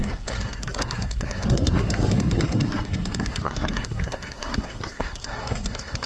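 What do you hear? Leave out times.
Downhill mountain bike rattling over a rocky trail: a dense, irregular clatter of tyres on loose stones and chain and frame knocks, over a low wind rumble on the camera microphone.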